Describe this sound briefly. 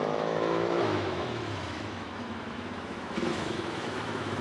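Sport motorcycle engine revving up and down as it rides up and comes to a stop, in two spells of rising and falling pitch.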